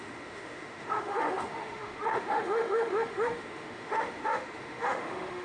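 A dog barking in short, pitched barks: a couple, then a quick run of about six, then four more spaced out.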